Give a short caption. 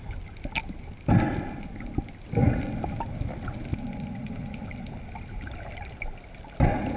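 Underwater sound heard through a camera's waterproof housing.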